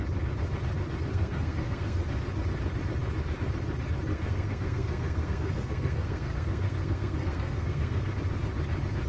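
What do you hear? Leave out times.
Bowling alley pinsetter machinery running, a steady low mechanical drone.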